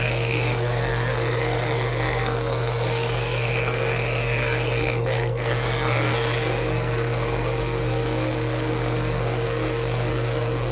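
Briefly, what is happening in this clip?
Electric toothbrush running with a steady buzzing hum.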